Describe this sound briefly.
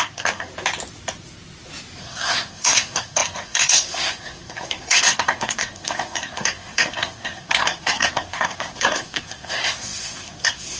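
Irregular light metal clicks and clinks as a chainsaw's bar and chain are fitted by hand, with chain links and bar nuts tapping against the bar and the bench.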